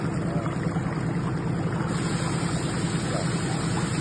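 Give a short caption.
Shallow river rapids rushing steadily around people sitting in the current, a close, even rush of flowing water.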